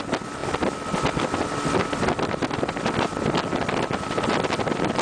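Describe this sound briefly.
Motorboat running at speed: a steady engine drone with a constant high whine over rushing water and spray, with wind buffeting the microphone.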